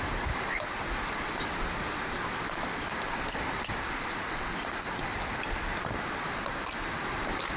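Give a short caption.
Kitchen knife cutting vegetables on a steel plate.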